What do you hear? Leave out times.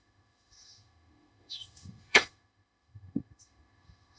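A few sharp knocks of a long-handled garden hoe striking the ground.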